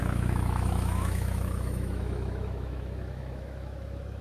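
Vehicle engine idling with a steady low throb, fading away over the second half.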